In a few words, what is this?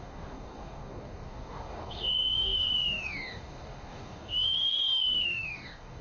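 snowy owl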